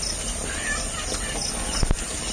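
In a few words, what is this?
insects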